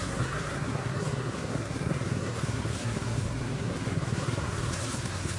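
Steady low drone of a running motor, holding an even pitch throughout.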